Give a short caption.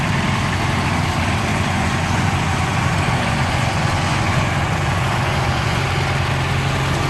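Cast-iron Kohler K-series garden tractor engines idling steadily.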